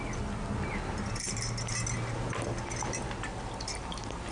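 Glass bangles jingling on a wrist while wet brinjal slices are handled and laid into a steel bowl, with a few light clicks of the slices against the steel. The jingling comes mostly in a short run about one and a half seconds in.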